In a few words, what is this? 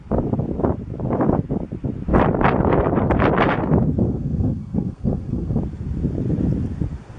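wind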